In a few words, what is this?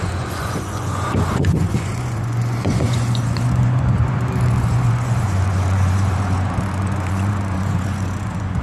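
kayak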